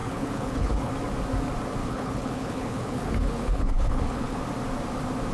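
Honey bees buzzing in flight at a hive entrance, a steady hum. A few low bumps on the microphone about half a second in and around the middle.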